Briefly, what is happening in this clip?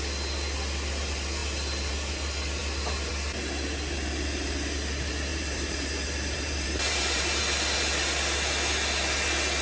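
Loud, steady jet-turbine whine and low rumble of aircraft on an airport apron, with abrupt shifts in tone several times where the footage cuts.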